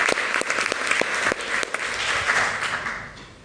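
Audience applauding, with loud single claps close to the microphone, about three a second, over the crowd's clapping. The applause dies away about two and a half seconds in.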